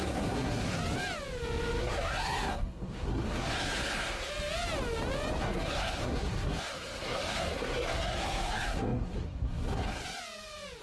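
An FPV freestyle quadcopter's EMAX RS2205 2300KV brushless motors and propellers whining. The pitch rises and falls repeatedly as the throttle is worked, over wind rushing past the onboard camera's microphone. Near the end the throttle comes off and the whine drops lower and quieter.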